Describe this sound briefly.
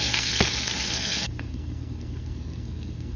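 Food sizzling as it fries in fat in a pan.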